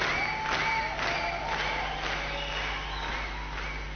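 Audience applause fading out, the claps growing fainter and sparser. Faint short high-pitched tones sound over it.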